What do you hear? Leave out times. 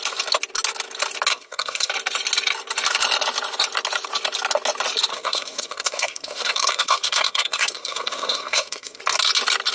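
Sped-up clicking and clattering of plastic fittings and hand tools as a toilet cistern's ball valve (float valve) is taken out and a new one fitted.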